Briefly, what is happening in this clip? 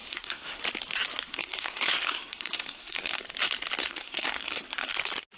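A foil-lined plastic packet being torn open and crinkled by hand.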